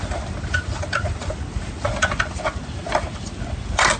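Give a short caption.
Hand ratchet clicking in quick runs of light ticks as bolts are worked loose on an engine.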